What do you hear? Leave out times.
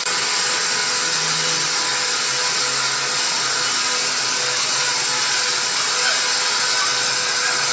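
Horizontal band sawmill cutting through a large log: the blade and its drive run with a steady hiss of sawing and several held tones.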